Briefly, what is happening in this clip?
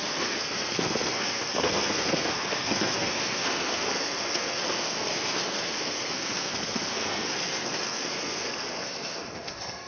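Heavy rain falling and floodwater rushing along a street, a steady wash of noise without any distinct events.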